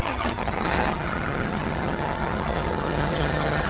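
Diesel engine of a John Deere 9510R four-wheel-drive tractor starting up, its low steady running note coming in about a second in and holding as it idles.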